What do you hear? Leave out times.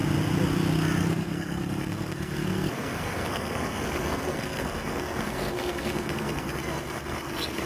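A vehicle engine running steadily.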